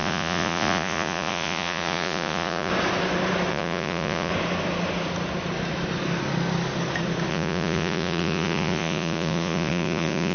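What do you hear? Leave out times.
Road traffic passing close by, with buses, cars and motorcycles driving past.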